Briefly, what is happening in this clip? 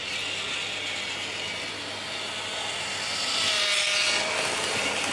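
N gauge model train running past close by.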